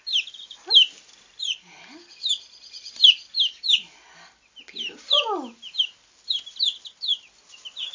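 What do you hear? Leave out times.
Wyandotte bantam chicks peeping.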